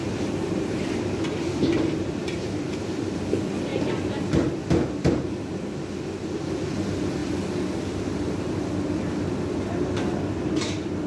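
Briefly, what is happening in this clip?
Metal spatula scraping and knocking against a large iron wok as chili paste is stirred and fried, with sharp clanks scattered through, over the steady noise of a gas burner.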